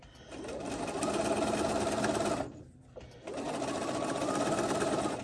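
Bernina computerized sewing machine stitching rickrack onto fabric at slow speed, in two runs of about two seconds each with a short stop between.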